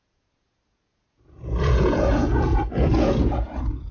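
The MGM logo's lion roar: a lion roaring twice, starting about one and a half seconds in, with a short break between the two roars and the second trailing off at the end.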